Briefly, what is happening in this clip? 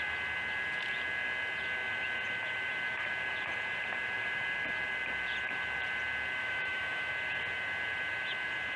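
A steady hum with a constant high-pitched whine and a few faint, scattered ticks.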